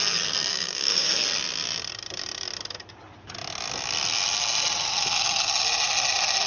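Conventional big-game fishing reel's clicker ratchet buzzing fast as line pays off the spool. It slows and stops about two and a half seconds in, then starts again half a second later and keeps buzzing steadily.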